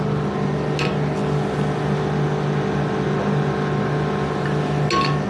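A steady low hum with two brief clicks, one about half a second in and one about four and a half seconds in.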